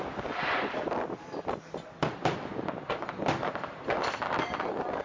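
Aerial fireworks shells bursting overhead in quick succession: a rapid run of sharp bangs, with a crackling hiss near the start.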